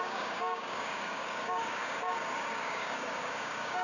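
Vehicle horn tooting in two quick double beeps, each beep short, the two of a pair about half a second apart, over steady street noise.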